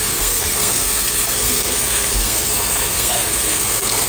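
Mackerel fish cakes shallow-frying in a pan of oil, a steady sizzle.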